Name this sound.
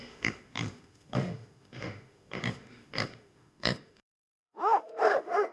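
pig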